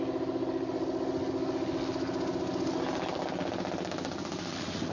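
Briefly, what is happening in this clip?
An engine runs steadily with a fast pulsing beat.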